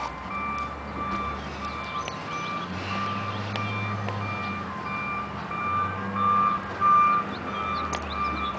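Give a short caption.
A short beep at one fixed pitch, repeated quickly and evenly over a steady low hum.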